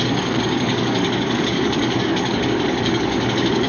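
Steady background hum, unchanging, with no speech.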